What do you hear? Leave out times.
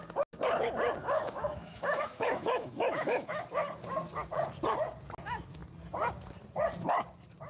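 A dog barking repeatedly in short barks, irregularly spaced.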